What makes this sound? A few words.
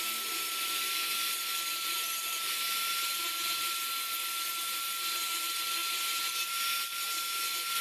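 rotary tool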